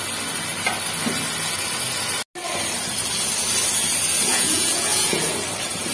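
Mashed mutton brain and yogurt sizzling in hot oil in a steel pot while being stirred with a wooden spatula: a steady frying hiss. The sound cuts out for an instant about two seconds in.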